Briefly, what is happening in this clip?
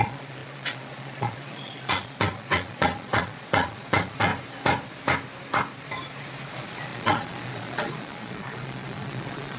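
Meat cleaver chopping mutton on a wooden chopping block.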